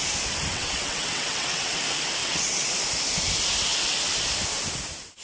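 Steady rushing hiss of a waterfall's falling water, which drops out for a moment near the end and then comes back.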